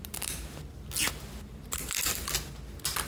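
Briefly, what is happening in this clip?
Plastic lipstick tubes being handled, uncapped and twisted: a string of sharp clicks and scrapes in several clusters.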